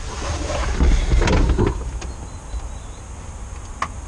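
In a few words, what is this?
camera handling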